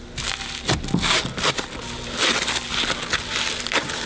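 Fluffy slime and heavily glittered slime being squished and kneaded together by hand, giving irregular crackling clicks.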